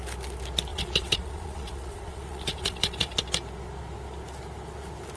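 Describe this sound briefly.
Small items being handled by hand.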